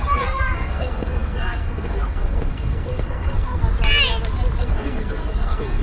playgound in public park in the afternoon
kids and parents
soundmap nrw: social ambiences/ listen to the people in & outdoor topographic field recordings